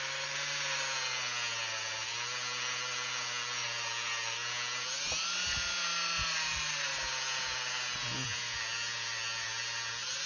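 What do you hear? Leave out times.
Hand-held power tool scouring rust off a steel knife blade held in a vise. The motor's pitch sags under load and picks back up several times, over a steady high grinding hiss.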